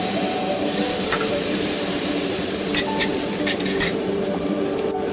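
Liquid sizzling hard in a hot stainless steel wok, with a metal spatula scraping and clinking against the pan a few times. The sizzle cuts off suddenly near the end.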